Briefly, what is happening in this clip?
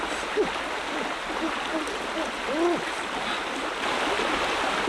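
Shallow stream running steadily over rocks.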